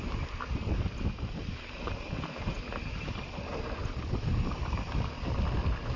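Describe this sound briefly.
Wind buffeting the microphone over the rumble and rattle of a Pivot Trail 429 mountain bike rolling over rocky dirt singletrack, with scattered clicks and knocks from stones under the tyres.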